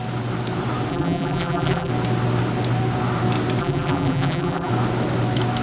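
Small neodymium magnet spheres clicking together in light, irregular ticks as rings of balls are joined into a tube. A steady low hum runs underneath.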